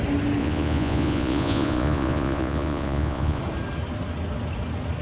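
City street traffic: a steady rumble of passing vehicles, with a steady hum that fades out about three seconds in.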